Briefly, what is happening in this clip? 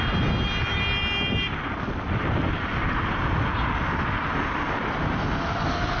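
Wind buffeting the microphone and road rumble while riding a Dualtron Thunder 2 electric scooter at speed.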